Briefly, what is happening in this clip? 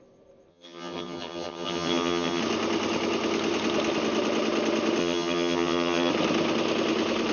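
Tajima TMBP2 commercial embroidery machine starting up: one short beep.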